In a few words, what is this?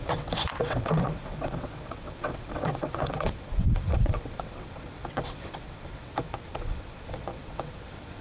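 camera handling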